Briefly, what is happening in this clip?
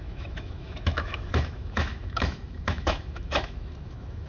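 Hammers driving nails into vinyl siding.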